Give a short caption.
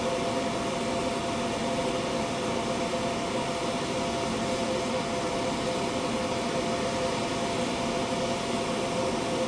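Air blower running steadily, forcing air through a pipe into a homemade brick charcoal furnace: a constant motor whine over the rush of air and flames.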